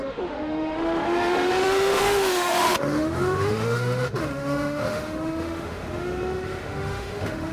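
Car engine accelerating hard through the gears, heard from inside the cabin: the pitch climbs and drops at upshifts about a half, three and four and a half seconds in, then settles to a steadier pull.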